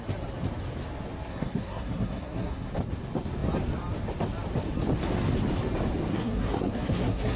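Chennai suburban EMU train running at speed, its wheels clattering irregularly over rail joints under a steady rumble, heard from the open doorway. The running noise grows louder about four and a half seconds in.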